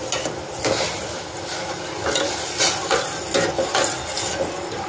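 A steel ladle stirring sugar syrup in a stainless steel pot, with irregular scrapes and light clinks against the metal. Under it is a faint sizzle of the syrup beginning to boil.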